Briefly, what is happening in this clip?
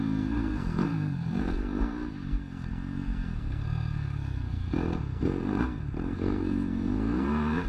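Motocross dirt bike engine heard from the rider's own helmet camera, its pitch climbing and dropping over and over as the rider accelerates hard, shifts gears and backs off into turns and jumps.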